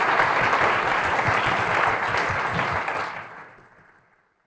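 Audience applause, many hands clapping together, fading out near the end.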